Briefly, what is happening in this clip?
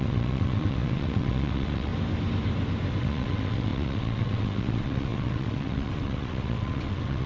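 BNSF double-stack intermodal train's container cars rolling past on the rails: a steady, loud rumble of steel wheels on track, with a faint steady high tone running through it.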